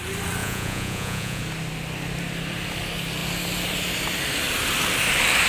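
Street traffic on wet pavement: a steady low engine hum that fades out about four and a half seconds in, under a hiss of tyres on the wet road that grows louder toward the end.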